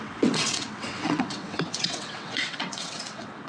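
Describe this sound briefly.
Irregular clinks, clicks and knocks of metal parts and hand tools being handled while a Jungle Boot wheel-holder bracket is fitted to a wooden trailer deck.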